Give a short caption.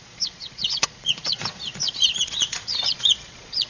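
Barred Rock chicks peeping nonstop, a fast stream of short, high chirps from several birds at once, with scattered light taps of beaks pecking at a plastic feeder.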